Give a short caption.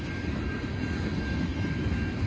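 Freight cars of a CN manifest train rolling past: a steady rumble of steel wheels on rail, broken by irregular clicks and clunks as the wheels cross rail joints, with a thin steady high tone over it.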